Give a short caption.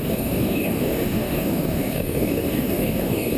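Car driving.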